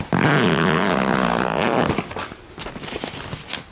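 Suitcase zipper pulled shut in one stroke of under two seconds, a dense zipping buzz, followed by soft fabric rustling and a few light clicks.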